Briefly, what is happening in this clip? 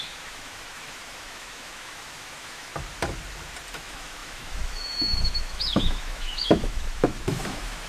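Metal camping lanterns set down on a wooden deck table.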